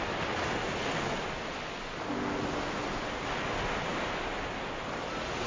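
Steady rush of ocean surf, with wind blowing on the microphone.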